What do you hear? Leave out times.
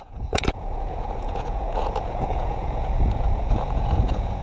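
Wind noise and jostling rumble on the microphone of a camera carried by a runner.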